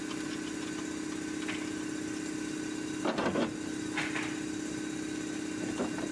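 Steady machine hum from the shop background, like an idling engine or a running machine, holding one even pitch. About three and a half seconds in comes a short, loud metallic rattle.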